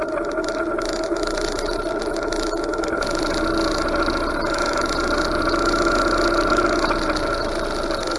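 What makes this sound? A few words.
motorcycle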